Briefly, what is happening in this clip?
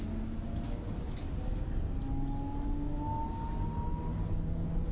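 Electric drive whine of a Solaris Urbino 9 LE electric battery bus, heard inside the cabin over road and tyre rumble.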